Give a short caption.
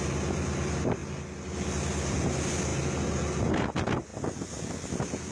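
Boat engine running steadily at sea, with wind buffeting the microphone.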